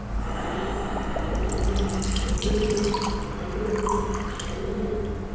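Whisky poured from a miniature glass bottle into a glass tumbler, a thin stream of liquid trickling and dripping into the glass for several seconds.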